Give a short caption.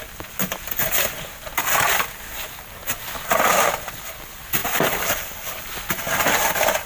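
Hand digging into a bank of volcanic sand and gravel.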